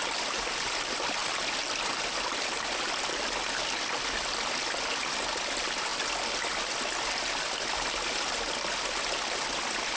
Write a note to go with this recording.
Sibley creek, spring 2009, .... with constant air traffic overhead